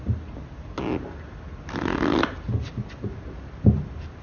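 A deck of playing cards being shuffled by hand: two short rustling rushes, about a second in and about two seconds in, with a few light taps of the cards between.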